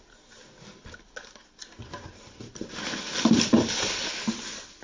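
Bubble wrap being pulled out of a cardboard box: light rustles at first, then a denser crinkling in the second half with two quick knocks against the box.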